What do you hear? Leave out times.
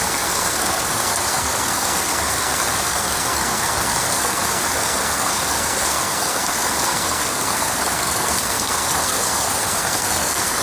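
Heavy rain falling steadily, a dense even hiss of drops with no breaks or thunderclaps.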